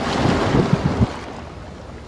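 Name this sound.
ship horn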